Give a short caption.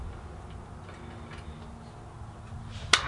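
Metal parts of a homemade 2x72 belt grinder's tensioning arm being fitted by hand: scattered small metallic clicks and clinks.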